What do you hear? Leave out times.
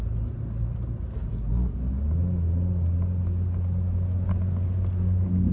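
Corsa's engine and road noise heard from inside the cabin while driving.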